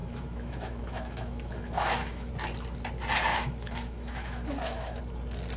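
People chewing and eating pizza at a table, with a few short, noisy mouth sounds and scattered light clicks.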